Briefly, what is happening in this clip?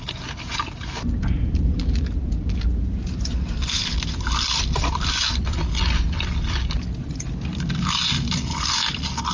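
Close-up eating sounds: crispy-coated Korean fried chicken wings crunching and being chewed.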